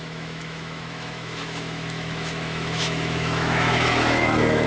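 A motor vehicle's engine running and drawing closer, growing steadily louder and loudest near the end.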